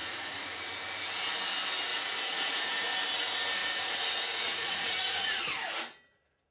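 DeWalt cordless circular saw coming up to speed and crosscutting a plywood panel along a guide for about five seconds. The motor then winds down and stops about six seconds in.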